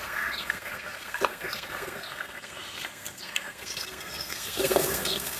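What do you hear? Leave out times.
A flock of house crows cawing at intervals.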